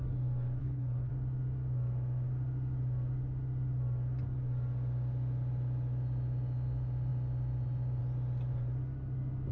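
Hyundai excavator's diesel engine running steadily under hydraulic load as the grapple saw handles a stump, heard from the cab as a loud, even low hum. Two short, sharp knocks come about halfway through and near the end.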